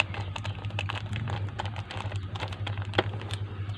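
A clear plastic sheet being handled, giving irregular crinkles and sharp clicks, the sharpest a little after two and a half seconds in, over a steady low hum.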